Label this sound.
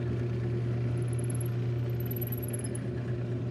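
drill press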